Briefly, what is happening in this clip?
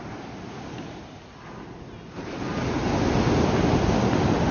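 Heavy, storm-driven surf: big waves breaking and washing up the beach.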